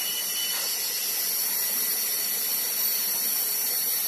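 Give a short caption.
Tropical forest ambience.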